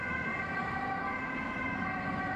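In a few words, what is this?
fire engine siren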